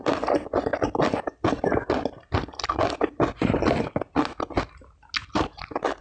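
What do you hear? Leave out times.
A person chewing and crunching food close to the microphones, eating rice with spicy chicken necks, tofu, eggplant and raw cucumber by hand. Quick crisp crunches and wet mouth sounds follow one another closely.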